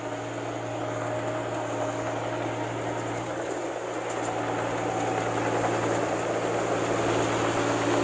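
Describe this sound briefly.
New Holland combine harvester running while cutting and threshing rice, a steady mechanical rattle and drone of engine, tracks and threshing gear.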